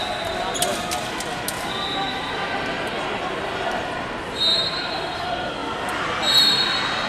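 Echoing background of a busy wrestling tournament hall: crowd chatter, a few sharp claps or slaps about half a second in, and several short, shrill whistle blasts, the loudest about four and six seconds in, typical of referee whistles from nearby mats.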